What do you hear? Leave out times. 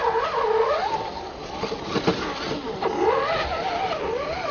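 A scale RC rock crawler's electric motor and gear train whining as it climbs over rock.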